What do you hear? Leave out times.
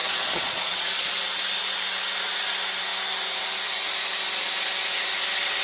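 Small unmanned model helicopter with a spraying rig, its motor and rotors running at a steady high whine.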